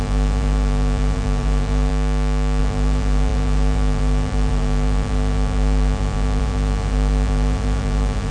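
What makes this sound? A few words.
mains hum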